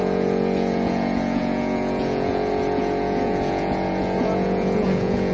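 Copper-phosphorus welding ring making machine running, a steady hum made of several held tones.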